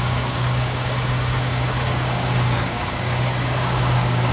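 Jeep Gladiator Rubicon running at idle while its electric front winch reels in the line and pulls the truck forward, a steady low hum throughout.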